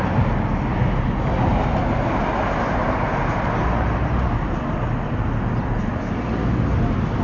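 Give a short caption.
Steady road traffic noise of cars and trucks passing through a busy intersection.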